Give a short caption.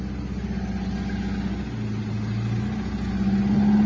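Car engine running and pulling away at low speed, heard from inside the cabin, its pitch rising and falling.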